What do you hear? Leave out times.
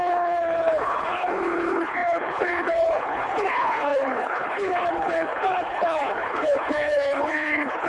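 Excited Spanish-language radio football commentary over a stadium crowd.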